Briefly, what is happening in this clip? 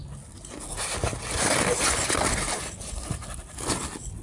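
Hands handling a nylon waist bag: irregular rustling and scraping of the fabric and straps, with louder bursts now and then.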